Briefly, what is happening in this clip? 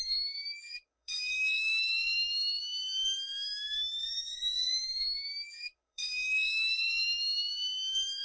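System Sensor CHSWL chime strobe sounding its Whoop tone. A short steady high beep gives way to slow upward-sweeping whoops.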